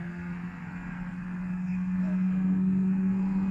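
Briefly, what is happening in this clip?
Cars driving past on the road.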